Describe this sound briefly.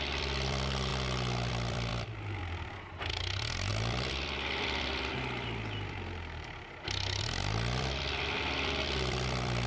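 Kubota compact tractor's diesel engine running hard while its front dozer blade pushes soil.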